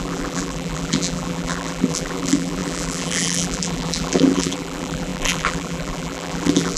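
Mostly quiet, with a handful of faint, sharp clicks and taps scattered through, the loudest just after the start: needle-nose pliers and armature wire being handled on a work table.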